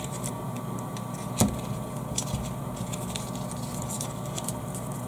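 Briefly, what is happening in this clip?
Flexible plastic ruler being bent and curled by hand, giving faint scattered clicks and creaks of plastic and fingers.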